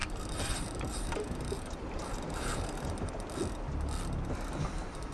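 Spinning reel clicking and whirring under the load of a hooked cobia on a hard-bent rod.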